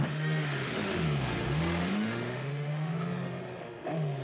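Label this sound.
gunfire and car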